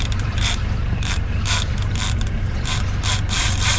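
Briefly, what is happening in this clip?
Conventional fishing reel ratcheting in spurts as a hooked fish pulls against the heavily bent rod.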